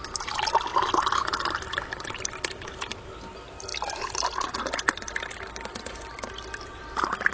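Thick dragon fruit milkshake poured from a metal pot into glass tumblers over ice, in three separate pours, with small ticks of ice and glass.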